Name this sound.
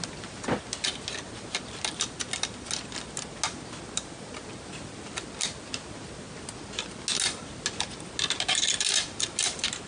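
plastic parts handling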